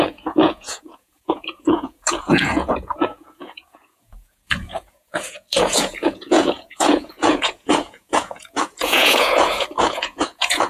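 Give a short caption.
Close-miked eating.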